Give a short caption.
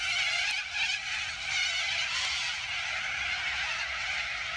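Large flock of corellas screeching all at once, a dense, continuous chorus.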